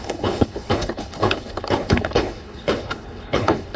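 Plastic door trim panel of a 2007–2010 Hyundai Elantra being tugged at, creaking and clicking irregularly with a few sharper knocks, the strongest near the end. The panel's retaining clips hold and it does not come free.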